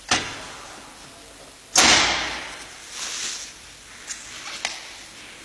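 Door of a Hoover DeLuxe D6042 tumble dryer being pushed shut: a knock about a third of a second in, then a louder slam about two seconds in that rings on briefly. A few faint clicks follow.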